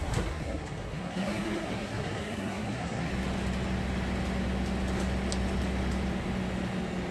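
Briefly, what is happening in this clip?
Scania OmniCity bus heard from inside the passenger saloon while driving: a steady low diesel engine drone.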